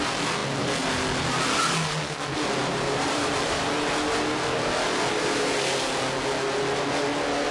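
Touring race cars' engines running hard, several engines heard at once at fairly steady revs over a dense rushing noise.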